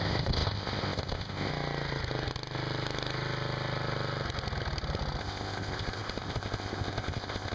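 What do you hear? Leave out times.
A homemade lawnmower's 10 hp Briggs engine running through an open exhaust pipe made from a VW Beetle end pipe, with loud, rapid exhaust pulses.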